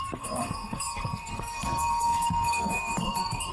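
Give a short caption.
Pack-mule bells ringing with a steady tinkle as a mule train walks past, with hooves clopping irregularly on stone steps.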